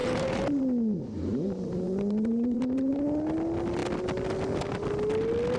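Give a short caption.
Honda Civic Si engine pulling through a run of curves, its revs rising and falling with the throttle over steady road and wind noise.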